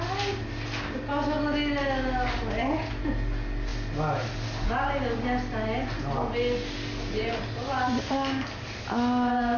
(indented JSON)
{
  "title": "SBG, Forn de Pa Griera - comprando pan",
  "date": "2011-07-22 11:00:00",
  "description": "Una escena habitual en el horno de pan del pueblo, con ese sonido característico de la máquina para cortar las rebanadas.",
  "latitude": "41.98",
  "longitude": "2.17",
  "altitude": "878",
  "timezone": "Europe/Madrid"
}